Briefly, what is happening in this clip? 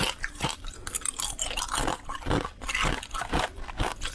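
Ice being bitten and chewed close to a clip-on microphone: a dense, continuous run of sharp cracks and crunches as hard clear ice breaks between the teeth.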